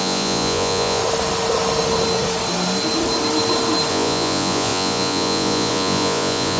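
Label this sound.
vacuum cleaner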